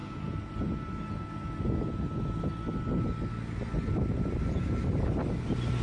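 Moving open-sided passenger vehicle heard from its seat: continuous low road and body rumble with wind buffeting the microphone, and a thin steady high whine throughout.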